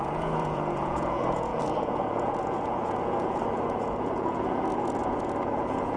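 Electric motor and gearbox of a radio-controlled rock crawler whining steadily as it drives over grass, the pitch wavering as it goes, with scattered faint clicks.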